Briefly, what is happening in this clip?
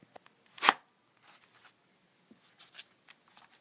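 A homemade cardboard, PVC and wood replica submachine gun being handled.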